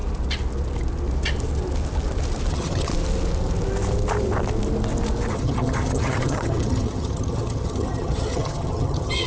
Tallinn, Baltijaam pigeons feeding - Tallinn, Baltijaam pigeons feeding (recorded w/ kessu karu)
hidden sounds, pigeon footfalls and cooing while feeding on potato pirukas at Tallinn's main train station.
Tallinn, Estonia